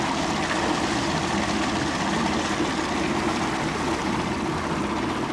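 A small boat's motor running steadily underway: an even, low engine drone mixed with the rush of water.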